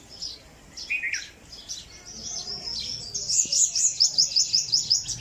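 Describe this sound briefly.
Several songbirds singing and calling.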